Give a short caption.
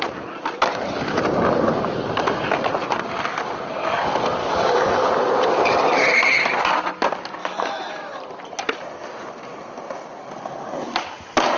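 Skateboards rolling on concrete, with many sharp clacks of boards popping and landing.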